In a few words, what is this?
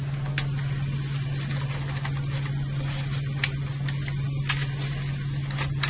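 wire connector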